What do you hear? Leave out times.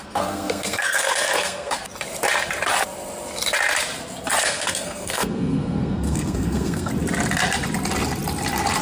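Ice cubes clattering and clinking into a plastic mason jar in several bursts.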